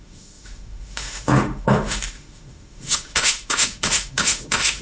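A deck of Lenormand cards being shuffled by hand: two knocks about one and a half seconds in, then a quick, even run of crisp card strokes, about three a second.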